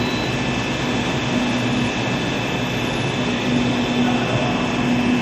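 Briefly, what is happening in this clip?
H-beam assembly-welding-straightening machine running with a steady hum and rumble while its conveyor feeds the beam.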